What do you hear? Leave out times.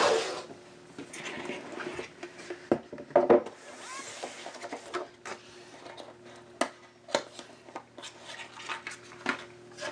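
Cardboard jigsaw puzzle pieces handled and shuffled on a table, with many small clicks and several rustling bursts.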